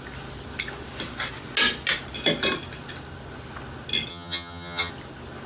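Cutlery clinking and scraping on dinner plates, with a cluster of sharp clinks about one and a half seconds in, the first the loudest, and a few fainter taps later.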